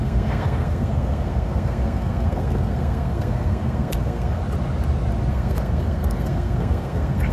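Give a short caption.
Steady low background rumble throughout, with a few faint, sparse clicks of fine metal tweezers picking wound hair out of a Roomba extractor's bearing cap.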